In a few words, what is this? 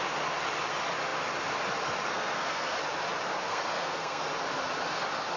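jet engine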